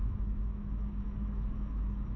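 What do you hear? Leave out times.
A car driving, with a steady low rumble of engine and road noise.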